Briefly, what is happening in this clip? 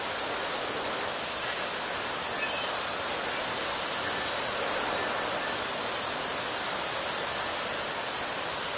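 Torrential rain pouring down in a steady, dense hiss.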